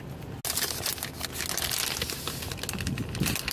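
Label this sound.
paper wrapper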